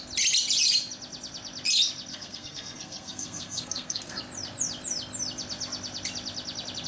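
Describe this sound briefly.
Caged Fischer's lovebirds chattering.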